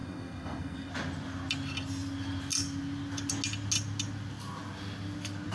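A string of short, sharp metal clicks and taps from a Sanrenmu 4079 folding pocket knife being handled, its blade closed and the knife laid on a wooden table. The loudest click comes near the middle, and a quick cluster follows.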